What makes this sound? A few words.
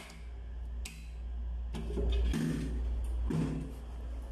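circuit breaker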